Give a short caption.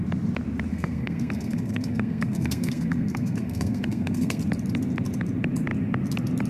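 Loud, steady low rumble of a moving public-transit vehicle heard from inside the passenger car.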